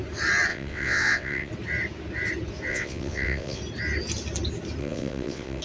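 A house crow cawing: two loud caws, then a run of six shorter, softer caws about two a second.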